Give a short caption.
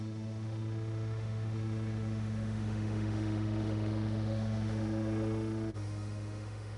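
Ferris ISX 800 zero-turn mower's EFI Kawasaki engine running steadily at mowing speed as the mower drives across the lawn.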